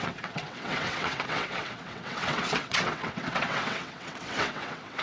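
Clear plastic protective bag crinkling and rustling as it is gripped and pulled off a computer monitor, with a sharp, loud crackle about three seconds in.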